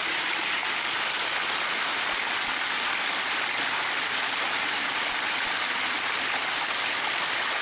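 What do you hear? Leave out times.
Steady rushing splash of fountain jets falling into a shallow pool, with a few small splashes as a dog wades and paws in the water.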